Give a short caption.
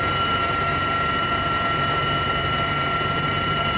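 Cabin noise inside a CH-53E Super Stallion heavy-lift helicopter in flight: a loud, steady din of rotor and turbine engines with several high, steady whines on top.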